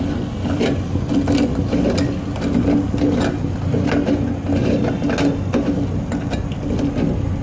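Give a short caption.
Metal spoon clinking and scraping against an aluminium pot while turning jalebi in sugar syrup, in light irregular taps, with a faint steady hum underneath.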